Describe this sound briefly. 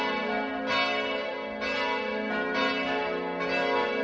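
Church bells ringing in the service.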